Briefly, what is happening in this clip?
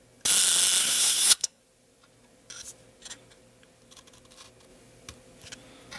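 The shutter of a 1950s David White Stereo Realist stereo camera is cocked and fired again and again at different speeds while it is tested, along with small clicks of the controls.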